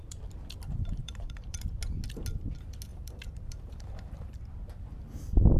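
Chopsticks clicking and tapping against porcelain rice bowls and plates during a meal, scattered light clicks over a steady low rumble, with a louder low thump near the end.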